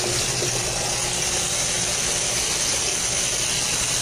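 Water splashing and churning steadily into the tilapia barrel where the flow from a submersible pump comes in, with a low steady hum underneath.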